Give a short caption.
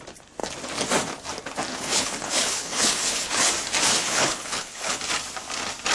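Coarse tobacco pouring out of a paper sack onto a heap.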